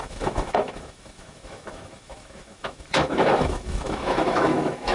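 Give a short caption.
A hard drive being worked loose and slid out of a metal drive cage in a PC case. A few clicks come early.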